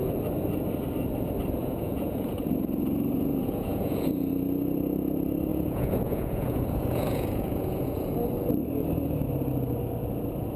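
Dirt bike engine running under throttle, its pitch rising and falling as the rider works the throttle, with heavy wind rush over a helmet-mounted microphone.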